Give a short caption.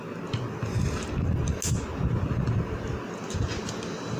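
SN-28B ratchet crimping tool being squeezed shut on an FS-type crimp connector.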